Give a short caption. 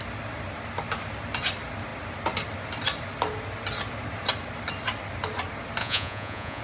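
Dried shrimp sizzling in oil in a stainless steel wok while a spatula scrapes and knocks against the pan in irregular sharp clicks.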